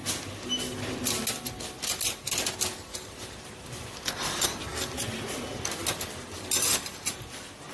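Irregular clinks and clatter of metal cutlery and dishes, with the loudest clatter about six and a half seconds in.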